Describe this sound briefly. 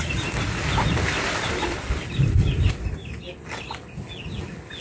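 Chickens clucking, with many short, repeated calls throughout.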